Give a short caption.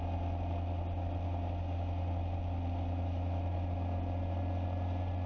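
Motorcycle engine running steadily under way.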